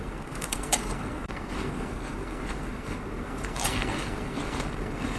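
Crisp chocolate wafer roll bitten with two sharp crunches, about half a second in and about three and a half seconds in, with faint chewing between and after.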